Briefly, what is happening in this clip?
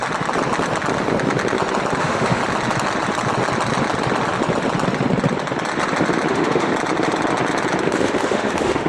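Sustained automatic gunfire in a firefight: a dense, continuous rattle of rapid shots.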